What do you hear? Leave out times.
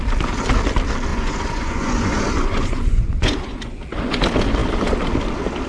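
Mondraker Foxy RR enduro mountain bike riding down a dirt trail: tyres rolling and scrabbling over dirt and rocks, with a steady stream of rattles and knocks from the bike over rough ground, under wind noise on the microphone.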